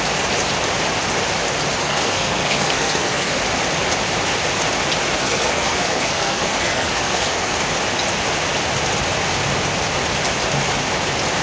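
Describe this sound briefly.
Steady heavy rain falling: a dense, even hiss made up of many small drop ticks.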